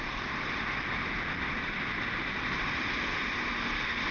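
Steady rush of water spray and wind from a water skier towed at speed, heard from a helmet-mounted camera, swelling slightly about a second in.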